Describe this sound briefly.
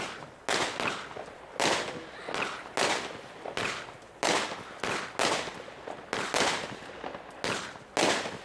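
Fireworks battery firing shot after shot.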